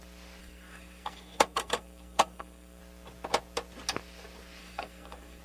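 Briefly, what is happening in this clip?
A screwdriver clicking and tapping against a CD player's metal chassis and drive mechanism as its mounting screws are taken out. The sharp clicks and small knocks come at irregular intervals over a steady low hum.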